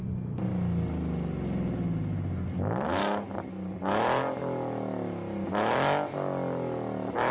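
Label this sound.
car engine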